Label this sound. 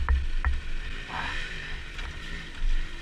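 dirt bike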